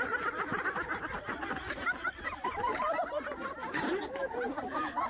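A small group of people laughing and talking over one another, several voices at once with snickers and chuckles mixed in.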